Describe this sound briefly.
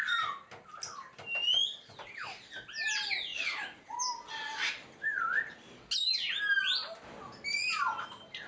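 African grey parrots calling: a continuous stream of short whistles that glide up and down in pitch, mixed with chirps, clicks and squawks.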